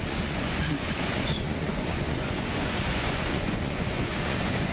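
Steady rush of wind buffeting a helmet-mounted microphone on a Kawasaki Ninja 650 riding at about 90 km/h, with the motorcycle's engine and road noise blended into the low rumble.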